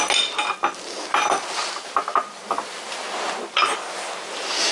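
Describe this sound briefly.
Several sharp metallic clinks and knocks at uneven intervals as the tailstock of a vintage Karger lathe is adjusted to line its centre point up with the headstock centre.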